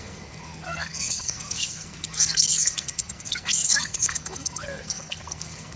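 Young long-tailed macaque giving a run of high-pitched squeals, with the loudest about halfway through.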